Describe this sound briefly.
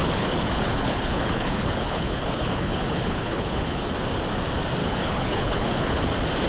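Loud, steady rush of wind over the onboard camera of a radio-controlled glider in flight, swelling and easing slightly now and then.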